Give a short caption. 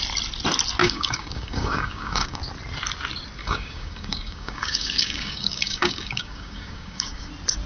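A bamboo shishi-odoshi cycling: water splashes out of the tipping bamboo tube, and the tube knocks back down with a sharp hollow clack.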